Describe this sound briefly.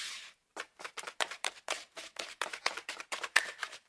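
Wire whisk beating a thick pudding and cream cheese mixture in a plastic bowl.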